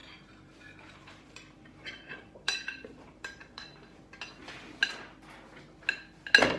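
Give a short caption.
Light clinks of a utensil against a ceramic mixing bowl, irregular single strikes with a short bright ring.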